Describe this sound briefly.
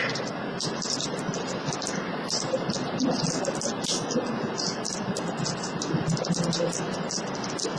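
Light, scattered clicks and taps of small parts such as switch fittings and screws being handled.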